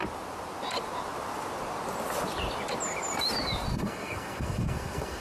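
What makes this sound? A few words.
car trim panel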